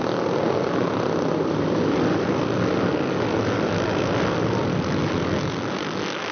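A pack of historic racing motorcycles running hard through a corner, their engines overlapping in a dense, continuous racket that eases off a little near the end as the pack pulls away.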